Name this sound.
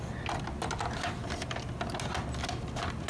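VCR mechanism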